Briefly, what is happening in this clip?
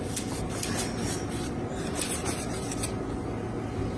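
Paintbrush bristles scratching and dabbing on canvas in short repeated strokes, faint, over a steady low room hum.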